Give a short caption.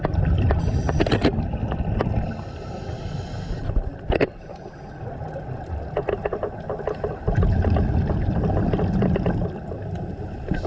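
Scuba divers breathing through regulators underwater: a short hiss on each inhale.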